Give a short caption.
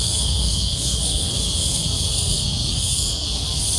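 Cicada chorus: floury baker cicadas, with green grocer cicadas further off, making a steady, loud, high-pitched drone.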